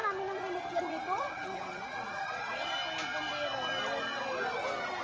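Fire truck sirens sounding together, one in a fast yelp about four times a second over slower wailing sweeps, building up from about a second in.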